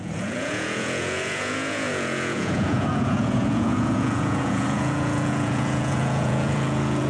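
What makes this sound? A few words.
truck engine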